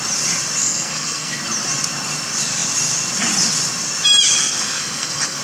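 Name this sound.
macaque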